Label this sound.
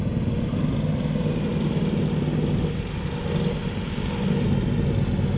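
garden tractor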